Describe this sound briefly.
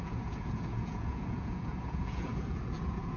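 JR West 207 series electric train heard from the driver's cab.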